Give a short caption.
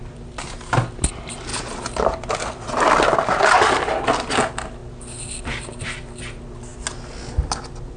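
Close-up eating sounds: chewing and small mouth clicks.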